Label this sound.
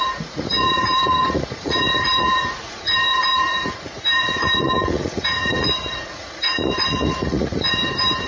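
crossing bell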